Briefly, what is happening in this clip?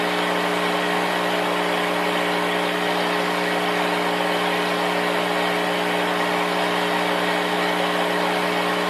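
Steady mechanical hum with a few constant tones over an even hiss, unchanging throughout.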